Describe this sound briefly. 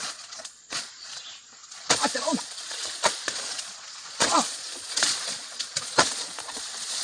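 Oil palm fronds being pruned: irregular cutting strikes mixed with the rustle and crackle of stiff, dry fronds being hacked and pulled away.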